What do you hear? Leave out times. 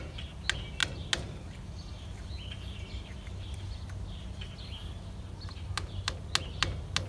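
Light taps of a rubber mallet starting a plastic glide into the cup of a wrought iron chair foot, in short runs of quick taps with pauses between them. The glide is going in crooked rather than straight.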